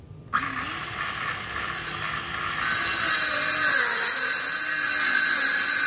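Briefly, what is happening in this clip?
Circular saw spinning up and plunge-cutting into the van floor at a shallow set depth.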